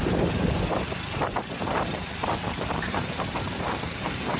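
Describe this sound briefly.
Small petrol engine of a golf cart running steadily under way.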